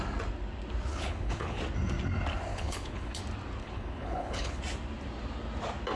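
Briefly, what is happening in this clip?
Scattered light clicks and clinks of hand tools and small metal parts being handled.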